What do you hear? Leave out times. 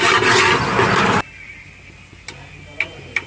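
Cumin seeds and bay leaf sizzling in hot oil in an aluminium pot as they are stirred with a metal spatula.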